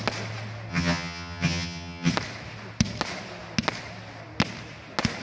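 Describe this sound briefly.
Fireworks display.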